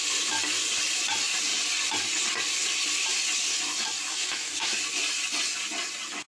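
Onions, green chillies and ginger-garlic paste sizzling in hot oil in a pressure cooker while a spatula stirs, scraping and knocking against the pot about every half second. The sizzle cuts off suddenly near the end, leaving a fainter steady hiss.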